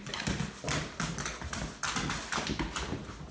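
Footsteps of a person and a Labrador retriever walking on a hard floor: a run of short sharp clicks and taps from shoes and the dog's claws.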